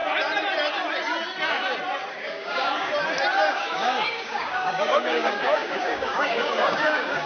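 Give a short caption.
Many members of parliament talking over one another in a large, echoing chamber: a steady din of overlapping voices with no single speaker standing out.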